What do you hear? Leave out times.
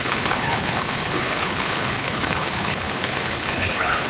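Steady rain falling.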